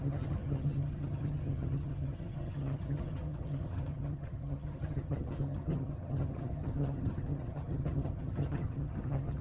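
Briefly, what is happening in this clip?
SEPTA Market-Frankford Line train running at speed, heard from inside the passenger car: a steady low rumble of wheels and car body.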